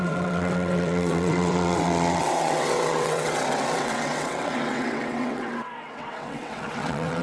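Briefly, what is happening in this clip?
Outboard engines of waterski racing boats running at full speed, a loud steady engine note.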